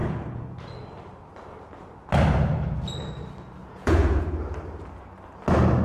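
Boxing punches landing in a steady rhythm: four sharp smacks about one and a half to two seconds apart, each with a long echoing tail.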